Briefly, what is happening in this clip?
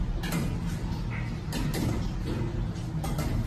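Aerial silk hammock and its ceiling rigging creaking and rubbing as a child climbs, turns upside down and swings in it, with a few sharp knocks over a steady low room hum.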